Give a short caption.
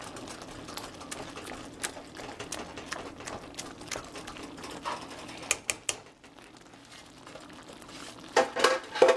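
Metal potato masher pressing and scraping over and over against the bottom of a frying pan as it mashes boiling beans and corn kernels: a fast run of clicks and scrapes with wet squelching.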